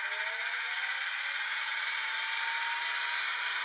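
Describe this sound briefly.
Märklin Z scale ETA 150 battery railcar's sound decoder playing, through its tiny speaker, an electric whine.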